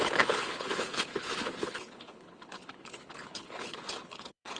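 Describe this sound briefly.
Someone eating French fries from a paper fry carton.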